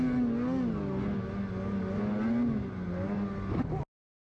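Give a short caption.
Snowmobile engine running under throttle while riding through deep snow, its pitch rising and dipping over and over as the throttle is worked, over a steady rushing noise.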